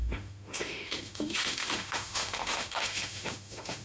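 Hands handling items and packaging on a tabletop: a run of quick, irregular crinkles and light clicks, thickest in the middle, tapering off near the end.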